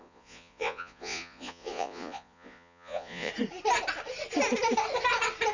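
People laughing: a few short chuckles at first, then loud, continuous laughter from about halfway through.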